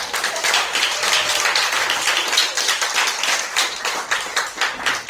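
Audience applauding: many hands clapping in a dense run that begins to thin near the end.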